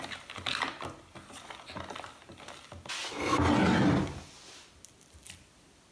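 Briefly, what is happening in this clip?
A spoon stirring a soy sauce and honey marinade in a plastic tub, with quick repeated clicks and scrapes against the plastic.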